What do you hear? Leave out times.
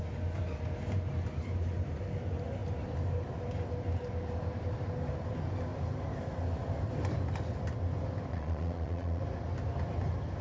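Steady low rumble of a moving vehicle heard from inside, with a faint steady whine above it.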